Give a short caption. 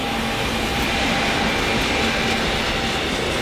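Long container train of loaded flat wagons, hauled by a Siemens Vectron electric locomotive, rolling past at speed with wheels clattering over the rail joints.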